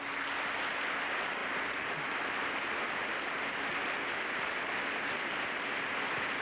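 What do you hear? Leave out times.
Banquet audience applauding.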